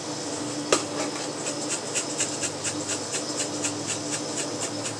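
Dried parsley shaken out of a spice jar: a faint, fast, even patter of about five or six small taps a second, with one sharper click about a second in, over a steady faint hum.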